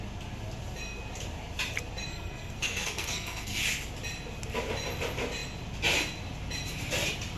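Street traffic: a steady low engine hum, with vehicles passing and their hiss rising and fading several times.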